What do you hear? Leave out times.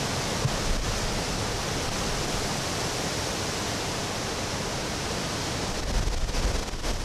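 Hurricane-force wind blowing hard through trees, with heavy wind buffeting on the microphone.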